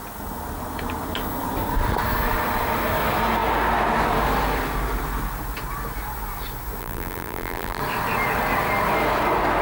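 Vehicles passing: a rushing noise swells and fades twice, over a steady low hum.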